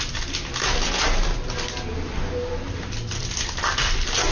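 Foil wrapper of a 2019 Panini Certified football card pack crinkling and tearing as it is ripped open by hand, in two bursts: about half a second in and again about three and a half seconds in.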